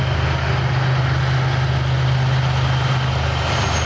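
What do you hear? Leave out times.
Diesel-hydraulic LDH locomotive 82-0562-7 running with a steady low drone as it hauls a passenger train past.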